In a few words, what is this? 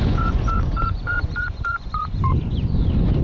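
variometer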